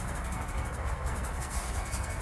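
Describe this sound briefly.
Scratchy strokes of a drawing tool sketching lines on denim fabric.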